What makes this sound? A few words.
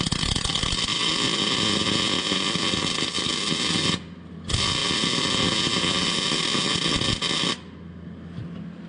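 angle grinder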